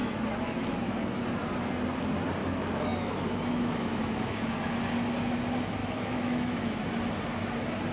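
Busy street background noise: a steady low hum under a murmur of distant voices.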